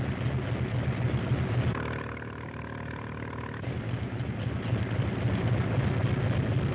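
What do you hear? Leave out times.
A motor launch's engine drones steadily at full speed while artillery shells whistle down and burst around it. There are several explosions, with a falling whistle before some of them.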